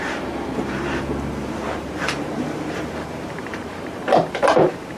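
Short scrapes and taps of a palette knife working oil paint. Two louder ones come close together near the end.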